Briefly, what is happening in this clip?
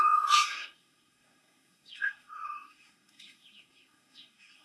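Yellow Indian ringneck parakeet whistling.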